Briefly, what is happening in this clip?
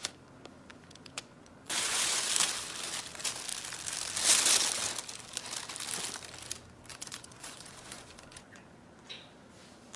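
Brown tissue paper crumpling and wood-wool packing straw rustling as a wrapped item is pulled out of a cardboard box.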